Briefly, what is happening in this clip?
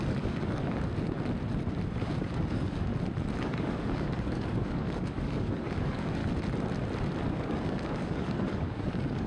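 Strong blizzard wind buffeting the microphone: a loud, steady rush of noise, heaviest in the low end, with no let-up.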